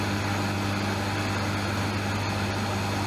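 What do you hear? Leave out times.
Hot air rework station blowing steadily on a circuit board as solder is melted to lift off small capacitors: an even hiss of air over a steady low hum.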